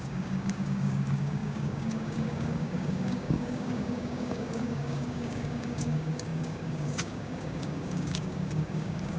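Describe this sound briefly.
Small metal items such as keys jingling and clinking irregularly, jostled with each step as someone walks, over a steady low hum.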